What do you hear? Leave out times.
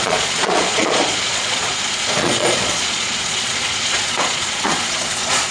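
Shredded chicken sizzling steadily in a frying pan.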